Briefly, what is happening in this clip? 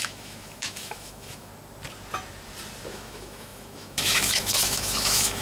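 Hand-sanding a strip of English bridle leather with a small piece of sandpaper.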